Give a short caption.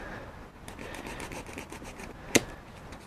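Craft knife cutting and scoring EVA foam: faint scraping strokes of the blade through the foam, with a few sharp clicks.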